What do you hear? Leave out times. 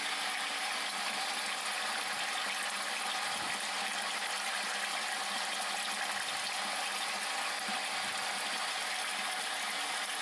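Chemical power-flushing rig's pump running steadily, circulating dark, sludge-laden water from a closed heating circuit back into its open tank. It makes a constant hum with a rushing noise over it.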